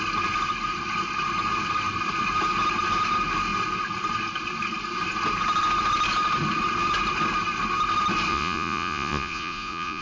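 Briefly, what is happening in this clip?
Floodwater rushing and churning past the camera, with a steady high whine running underneath.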